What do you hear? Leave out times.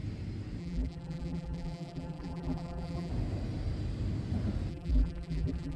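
Freight train cars rolling past at close range.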